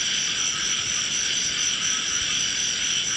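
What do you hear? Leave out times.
Steady night chorus of insects and frogs, with a faint regular pulsing in the high trill.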